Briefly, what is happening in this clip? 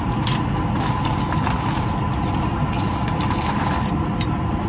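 A small dog chewing and gnawing a chew treat, with scattered soft clicks of its teeth, over a steady background hum.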